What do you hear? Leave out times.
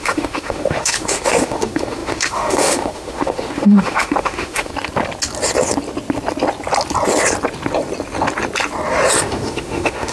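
Close-up eating sounds.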